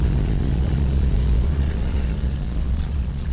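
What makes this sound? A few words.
engine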